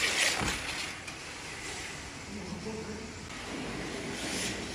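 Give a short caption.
Radio-controlled drift cars sliding through corners in tandem, their tyres hissing on the slick track surface in swells as they pass.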